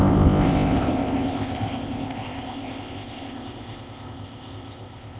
Sound effects > Vehicles
final bus 15
bus, finland, hervanta